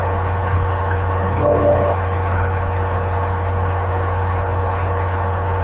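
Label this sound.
mains hum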